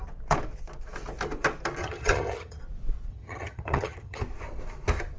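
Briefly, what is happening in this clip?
Hands working inside a desktop PC case: irregular clicks, knocks and scrapes of plastic and metal as cables are unplugged from the CD-ROM drive and parts are worked loose, with a couple of duller thumps.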